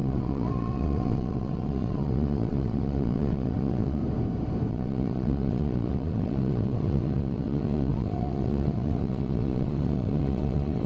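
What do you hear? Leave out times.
Rolls-Royce Trent 7000 engines of an Airbus A330neo at climb power after takeoff, heard inside the cabin as a steady deep rumble with a thin steady whine above it.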